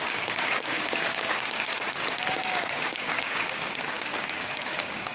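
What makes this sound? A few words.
applause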